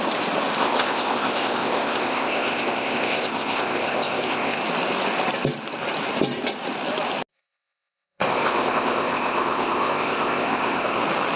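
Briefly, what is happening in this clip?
Heavy rain pouring down onto standing water and wet ground, a steady dense hiss of drops.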